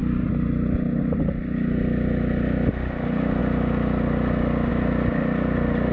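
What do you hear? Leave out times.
Honda GCV190 overhead-cam single-cylinder engine on a pressure washer, running steadily at a constant speed while the pump sprays water. It is running smoothly again now that its clogged carburetor emulsion tube has been cleaned.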